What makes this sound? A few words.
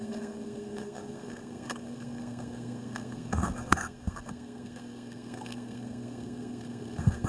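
fish handling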